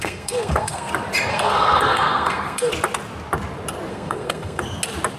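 Table tennis ball struck back and forth in a rally: quick, sharp clicks of the celluloid-type ball off the bats and table. About a second in there is a brief swell of background voices.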